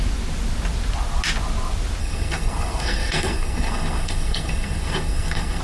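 Small metal clicks and ticks of a socket on an extension, turned by hand to loosen a corroded bolt on a two-stroke generator's carburettor plate. Two sharper clicks come about two seconds apart.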